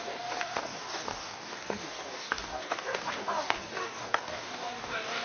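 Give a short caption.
Footsteps crunching on a gravel path, irregular short steps, with other people talking faintly in the background.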